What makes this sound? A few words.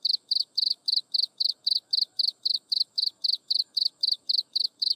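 insect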